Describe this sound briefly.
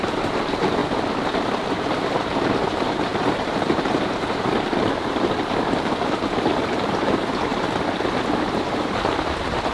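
Heavy rain falling steadily on a tent, with drops from overhanging trees striking its broad fabric.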